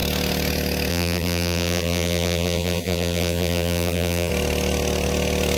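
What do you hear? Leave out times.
Small single-cylinder gasoline engine of a portable water pump running steadily at constant speed while pumping pond water out through its hoses.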